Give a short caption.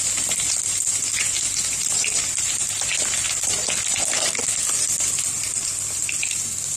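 Small dried fish frying in hot oil in an aluminium wok: a steady sizzle, with a wire skimmer scraping and clicking against the pan as the fish are scooped out.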